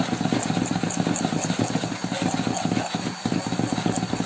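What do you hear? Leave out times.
Hand-held electric stick blender running steadily in a bowl of oil mixture, churning it into an emulsion.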